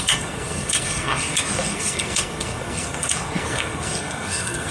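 Wet mouth clicks and smacks of people biting and sucking on santol fruit: short, sharp clicks at irregular intervals, about half a dozen.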